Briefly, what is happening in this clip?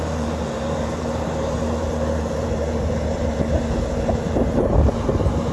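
Diesel engine of a Bobcat compact track loader running steadily at high throttle while it works a grapple through brush.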